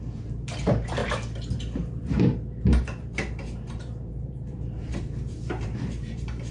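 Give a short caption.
Kitchen knife knocking and scraping against a wooden cutting board while salmon is cleaned.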